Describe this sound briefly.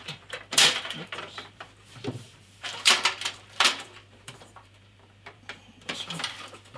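Front-panel header cables and connectors being pulled and sorted inside a PC case, clattering and scraping against the steel panel with a run of sharp clicks and knocks.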